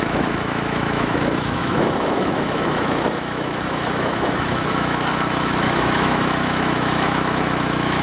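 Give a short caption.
Small engine of a riding garden tractor running steadily as it drives along, loud enough to drown out a voice.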